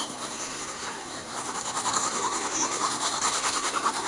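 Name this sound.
pencil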